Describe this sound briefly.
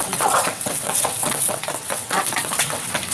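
Free-range village chickens feeding, with many short taps and scratches from pecking in the dirt and a few clucks.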